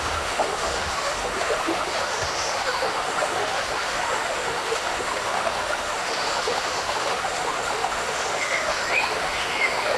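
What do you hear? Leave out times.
Steady, faint rushing of a nearby stream, with short high chirps here and there, typical of small birds.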